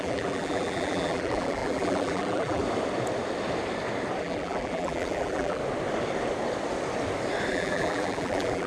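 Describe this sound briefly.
Sea surf washing around shoreline rocks.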